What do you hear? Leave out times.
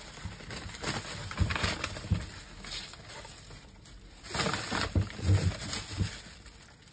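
A white plastic shopping bag and a brown paper bag rustling and crinkling as they are handled and pulled off a glass bottle.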